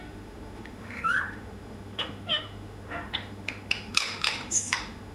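Indian ringneck parakeet vocalizing: a string of short, pitched calls and chirps, some sliding in pitch, then a quick run of sharp clicks and a high squeak about three and a half to four and a half seconds in.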